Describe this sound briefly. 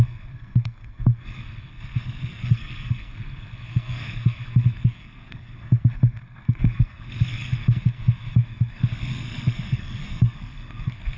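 Skis sliding and scraping over packed snow with air rushing past, picked up by a body-mounted action camera.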